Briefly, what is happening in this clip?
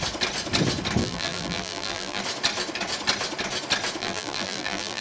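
A 2¼ hp Petter Handyman single-cylinder paraffin oil engine running steadily, with a fast, even mechanical clatter.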